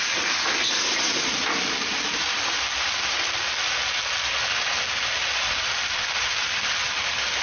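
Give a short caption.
Chow mein noodles sizzling in a hot seasoned wok while being tossed and stirred with a wok spatula and tongs: a continuous frying hiss broken by frequent short scrapes against the wok.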